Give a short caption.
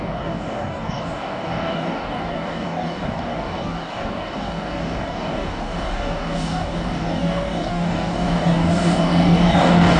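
A train approaching and passing on the main line. A steady low hum grows louder.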